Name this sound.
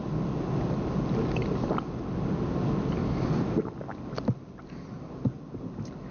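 camera handling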